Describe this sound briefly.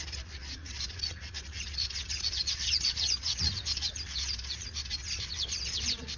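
A breeding colony of weaver birds chattering at their nests: many short, falling chirps overlapping continuously from many birds at once.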